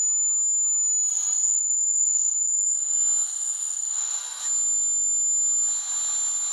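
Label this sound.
angle grinder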